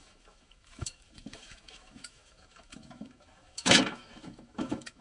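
Scattered clicks and metallic clinks from cables and fittings being handled on a metal mast, with the loudest clank about four seconds in.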